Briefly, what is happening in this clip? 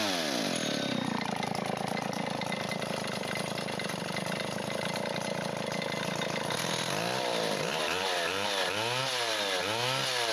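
A vintage Stihl Contra chainsaw's single-cylinder two-stroke engine, test-run during carburettor adjustment.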